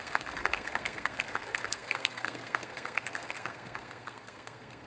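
Applause from a large crowd of graduates, many hands clapping together, dying away over the last second or two.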